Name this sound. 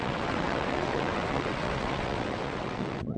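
rushing water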